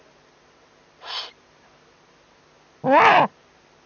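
Eurasian eagle-owls at the nest: a short, fainter hiss about a second in, then a loud, harsh call with a wavering pitch about three seconds in.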